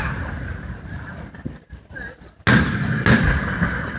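Aerial firework shells bursting: two sharp booms about half a second apart, a little under three seconds in, each trailing off in a rolling echo. Before them, the rumble of an earlier burst fades out.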